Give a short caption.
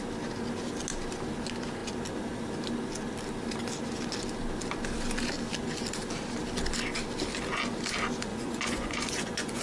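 Origami paper being folded and creased by hand.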